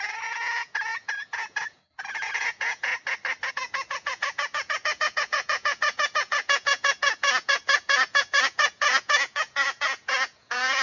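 Female red junglefowl hen calling: a longer falling note and a few quick clucks, a short break, then a long rapid run of clucks at about five a second that grows louder, ending on a longer note.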